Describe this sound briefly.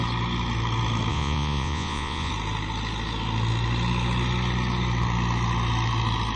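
Kubota M6040 SU tractor's diesel engine running steadily under load while cultivating a flooded paddy, growing louder as the tractor draws near.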